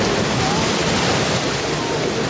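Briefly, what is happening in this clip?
Ocean surf washing onto a sand beach.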